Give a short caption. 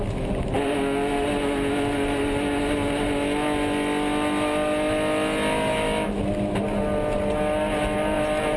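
Off-road race car's engine running hard under load, heard from inside the cabin.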